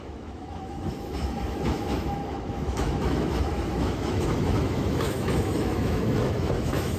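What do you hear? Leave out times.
Keihan 800 series electric train rolling close past over the station trackwork, its wheels clacking over rail joints and points.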